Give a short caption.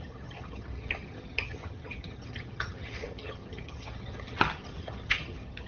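Eating and food-handling sounds: scattered light clicks and rustles from fries, sauce cups and paper food boxes.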